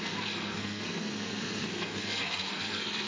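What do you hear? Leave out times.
Diesel engine of a demolition excavator running steadily under load.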